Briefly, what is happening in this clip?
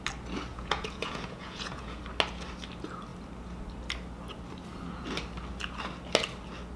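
Close-up crunching and chewing of Reese's Puffs cereal in milk, a string of short sharp crunches with spoonfuls taken from a plastic bowl.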